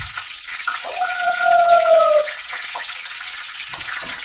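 Egg rolls deep-frying in a skillet of hot oil, a steady sizzle. About a second in, a held tone sounds for roughly a second and a half, falling slightly in pitch, louder than the sizzle.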